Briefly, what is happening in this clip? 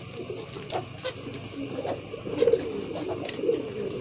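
Several domestic pigeons cooing continuously, low calls overlapping one another, with scattered light clicks.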